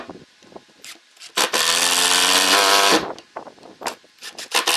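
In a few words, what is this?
impact driver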